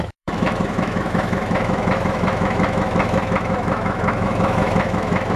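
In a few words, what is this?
boat engine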